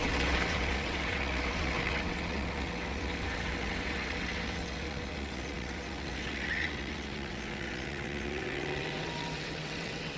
In the valley area, Bird call, Dog barking, traffic sound, On the dry river
Zoom H2n MS+XY